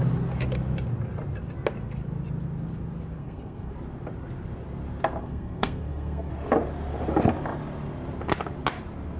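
A steady low engine hum, with about seven sharp knocks or clinks scattered through it, most of them in the second half.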